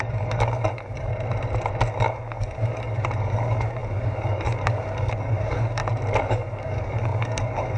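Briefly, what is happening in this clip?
Steady low rumble of road vibration and wind on a bicycle's handlebar-mounted GoPro while riding over concrete paths, with frequent sharp clicks and rattles from bumps in the surface.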